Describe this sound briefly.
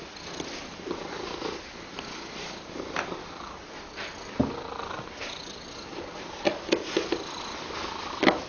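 Domestic cat purring, with scattered soft knocks and rustles as it rolls about.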